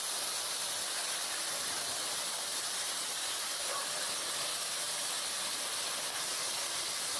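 Jaggery syrup sizzling in hot ghee around pan-fried ripe plantain slices: a steady hiss.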